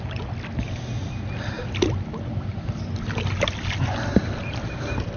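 Footsteps and scuffs on a muddy, rocky bank, with scattered sharp clicks and knocks, over a steady low background rush.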